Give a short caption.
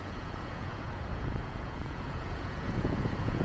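Road noise of a moving car: a steady low rumble of tyres and engine.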